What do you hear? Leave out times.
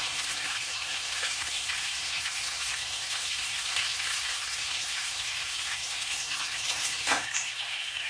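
Tempura batter deep-frying in hot oil: a steady, dense sizzling crackle, with a few sharp clicks scattered through it.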